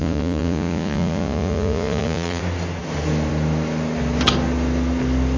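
Car engine running and revving, its pitch climbing slowly and dropping back a couple of times, with one sharp click about four and a half seconds in.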